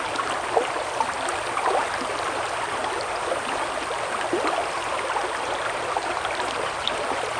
The sound of water streams, birds
Zoom H2n MS+XY